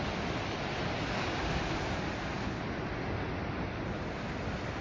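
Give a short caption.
Ocean surf breaking on a sandy beach: a steady rushing wash of waves, with wind buffeting the microphone as a low rumble.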